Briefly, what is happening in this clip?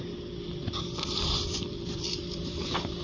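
A cat shifting and rubbing against a cardboard box.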